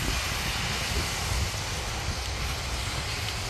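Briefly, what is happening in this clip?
Steady wind buffeting the microphone in low, flickering gusts, over the even wash of surf breaking along the beach.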